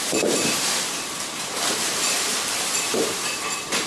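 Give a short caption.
Repeated rustling swells from a bundle of shiny black plastic streamer strips being handled and shaken, with scattered clinks and knocks.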